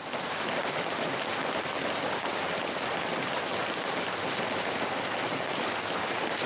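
Steady rain falling, heard faintly as an even hiss of many small drops; it cuts in abruptly just after the start.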